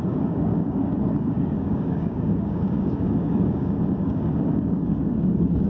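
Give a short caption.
Jet airliner cabin noise heard from a window seat over the wing: a steady rumble of engines and airflow as the Boeing 737 rolls along the ground.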